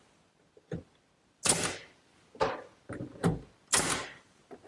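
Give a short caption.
Pneumatic nail gun driving nails into a pine cabinet. Each shot is a sharp crack with a short hiss of air.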